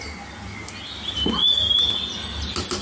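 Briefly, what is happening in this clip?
Small birds chirping in short repeated calls, with a few sharp clicks of kitchen utensils against a glass bowl.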